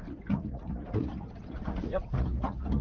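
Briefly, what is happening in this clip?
Small waves lapping and slapping irregularly against a small boat's hull, with wind rumbling on the microphone.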